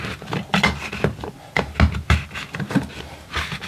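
Irregular clicks and light knocks, with a couple of short scrapes, of a wrench working a shower drain's rubber gasket and plastic tightening collar, pressing the gasket down into the drain.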